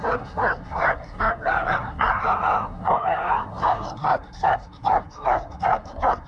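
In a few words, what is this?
dog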